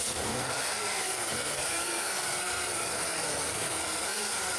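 Electric blender switched on with a click, starting suddenly and running steadily at full speed as it blends fruit into a smoothie, with a high whine over the motor and blade noise.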